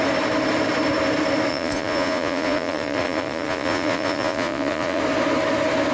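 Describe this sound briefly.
Engine lathe running steadily with a constant whine as its tool cuts grooves into the ridged profile of a hose barb.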